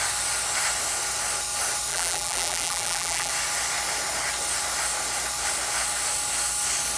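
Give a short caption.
Gravity-feed airbrush spraying paint: a steady, even hiss of air and paint mist that stops abruptly.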